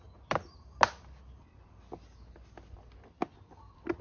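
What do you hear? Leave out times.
Genuine Hooligan 170 scooter's plastic side covers knocking and clicking as they are handled and pressed into place on the floorboard frame: scattered sharp clicks and taps.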